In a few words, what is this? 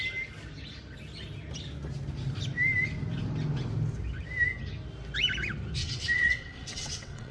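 cockatiel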